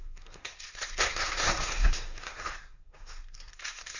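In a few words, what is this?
card pack wrapper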